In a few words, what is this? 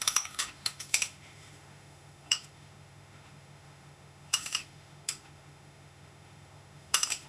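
spoon and bowl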